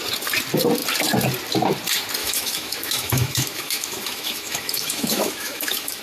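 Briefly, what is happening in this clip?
Live hybrid magur catfish being handled: wet slaps and splashes at irregular intervals as the slippery fish flop on a wet plastic sheet and are thrown into a wicker basket.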